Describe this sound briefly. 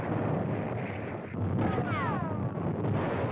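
Battle sound of artillery fire and explosions, a dense continuous roar.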